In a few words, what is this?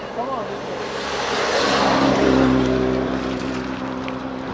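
car engine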